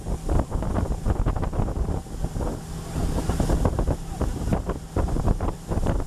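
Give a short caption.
Heavy wind buffeting the microphone of a moving boat, over the low steady drone of its motor and water rushing along the hull.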